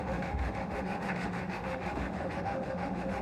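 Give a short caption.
A strip of sandpaper pulled rapidly back and forth around a wooden knife handle, shoeshine style: a fast, continuous rubbing of abrasive on wood.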